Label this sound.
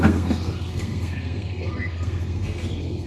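bird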